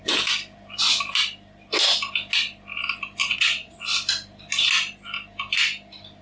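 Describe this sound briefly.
Cork bark tube being handled and pressed into place, giving about a dozen short, irregular crackling scrapes and crunches.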